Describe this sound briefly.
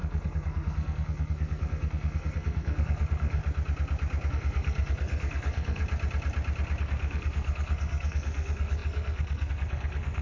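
A narrowboat's diesel engine chugging at low revs with a steady, even beat, growing louder as the boat comes up beneath the bridge.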